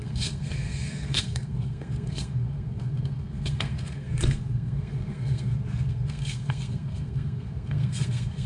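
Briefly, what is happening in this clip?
Side cutters snipping through the 12-gauge leads of a lipo battery to cut off its Deans connector: a scattered series of clicks and crunching snips.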